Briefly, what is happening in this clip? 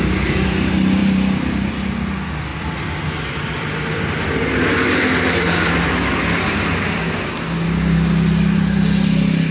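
Road traffic: motor vehicles rumbling past, the sound swelling and fading several times over a steady low hum.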